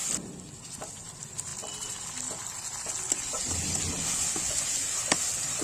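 Onions, green chillies and tomato sizzling in hot oil in an aluminium kadhai, stirred with a steel ladle that scrapes and clinks against the pan. There are a few sharp clinks in the second half.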